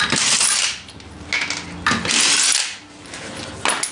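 Cordless impact wrench hammering in two short bursts about two seconds apart, spinning lug nuts off a car wheel. A few sharp metallic clicks follow near the end.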